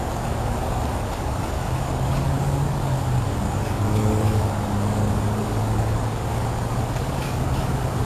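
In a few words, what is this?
drone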